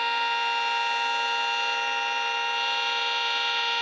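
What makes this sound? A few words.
train horn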